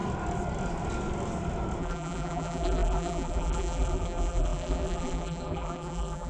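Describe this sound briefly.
AnsaldoBreda driverless metro train running through a tunnel over a low rumble of wheels on rail, its traction motors whining in a steadily falling pitch as it slows for a station stop.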